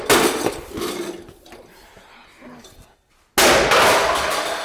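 Sharp knocks and clattering, then a loud sudden crash about three and a half seconds in that dies away over about two seconds: a stool going over in a fall that leaves a man with a hurt knee.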